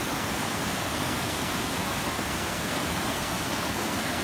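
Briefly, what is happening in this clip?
Waterfall cascading down many tiers of rock, with white water rushing over boulders below.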